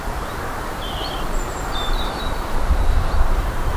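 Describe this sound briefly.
Strong wind buffeting the microphone in gusts.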